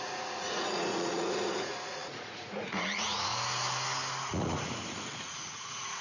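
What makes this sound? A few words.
power saw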